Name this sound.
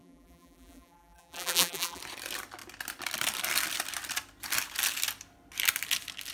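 parchment paper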